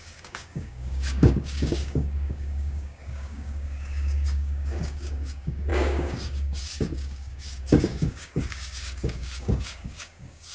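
Hands and a rag working around the shaft in the front aluminium cover of a K750 motorcycle engine: cloth rubbing, with scattered light clicks and knocks that grow more frequent in the second half.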